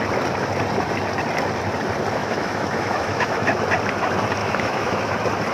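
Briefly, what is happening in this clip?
Steady rush of flowing water.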